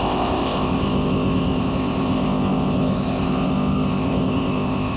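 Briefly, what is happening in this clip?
Polaris Scrambler 850 ATV's twin-cylinder engine running as it rides a dirt trail.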